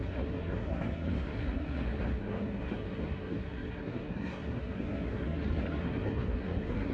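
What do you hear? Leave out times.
Freight train's cars rolling past: a steady rumble with wheels clacking over the rail joints.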